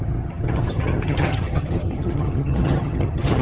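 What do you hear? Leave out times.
Inside a moving bus: the diesel bus engine and road noise give a steady low rumble.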